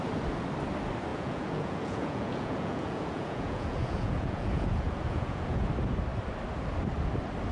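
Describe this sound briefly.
Ocean surf washing onto a sand beach, with wind buffeting the microphone.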